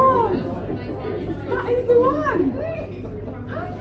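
Several people's voices overlapping in excited chatter and exclamations, the sound of an amazed reaction to a card trick.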